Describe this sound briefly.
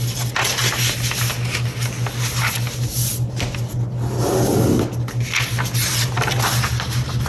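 A sheet of paper being folded by hand: fingers rub and press along the creases in many short crinkling strokes.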